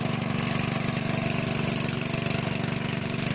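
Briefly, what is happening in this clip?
Small engine of a portable pump set running steadily at an even speed, driving water through a hose to flush mud out of a newly drilled bore well.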